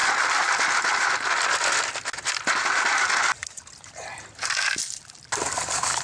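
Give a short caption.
Stream water splashing and sloshing as loose gravel and leaves are scooped from a shallow runoff stream into a gold pan and the pan is dipped in the water.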